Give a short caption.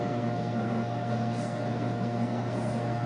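Steady machine hum with a constant mid-pitched tone over a low drone, unchanging throughout, with a few faint soft brushing sounds now and then.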